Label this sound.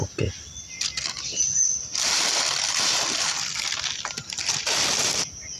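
plastic bag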